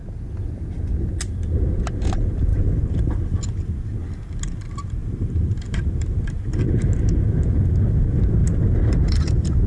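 Zip line trolley running along a steel cable: a steady low rumble that grows louder from about six and a half seconds in, with scattered metallic clicks and clinks from the rigging.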